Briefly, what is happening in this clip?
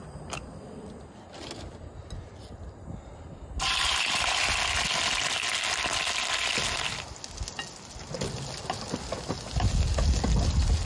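Raw chicken pieces sizzling in hot oil in a frying pan.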